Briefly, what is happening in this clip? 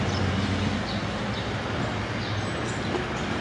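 Steady low-pitched hum of vehicle engines and traffic.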